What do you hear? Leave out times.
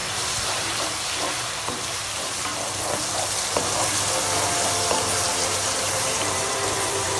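Onion, tomato and green chilli masala sizzling steadily in oil in a wok as it is fried and stirred with a wooden spoon.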